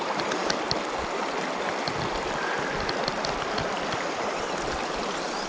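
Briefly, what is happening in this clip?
A small, shallow mountain creek running steadily over cobbles. Now and then come short high squeaks and clicks from a loosely secured GoPro housing.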